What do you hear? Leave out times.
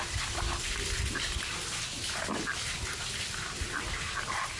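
Several cats eating dry kibble from a plate together, crunching and chewing in many quick, irregular clicks, with a couple of louder crunches.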